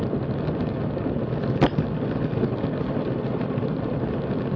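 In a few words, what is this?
bicycle riding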